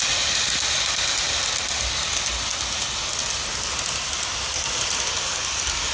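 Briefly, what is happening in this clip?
N-gauge model train, a C11 steam locomotive hauling 24 series sleeper coaches, running on the track: a faint, fast clicking and rattling of small wheels over the rails with a light hiss.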